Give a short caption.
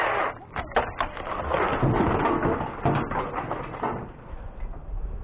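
Two-stroke engine chainsaw running at high revs, its pitch wavering up and down as it cuts.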